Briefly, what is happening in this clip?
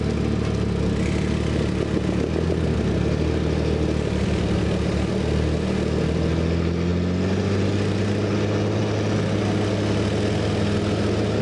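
Yamaha Rhino side-by-side engine working hard while pulling a stuck pickup.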